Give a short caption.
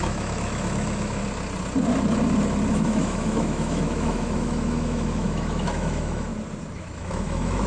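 JCB 3DX backhoe loader's diesel engine working.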